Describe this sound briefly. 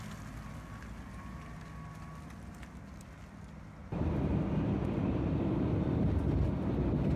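Low rumble of a camper van's engine with a steady hum.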